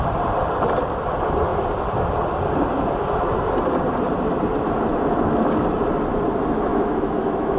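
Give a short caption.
Juiced Scrambler e-bike riding along a road at speed: wind buffets the microphone over tyre noise.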